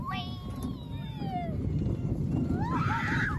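Small roller coaster car rumbling along its steel track, with a rider letting out a long, falling scream about a second in and a run of short shrieks near the end. The rumble of the ride drops off sharply just before the end.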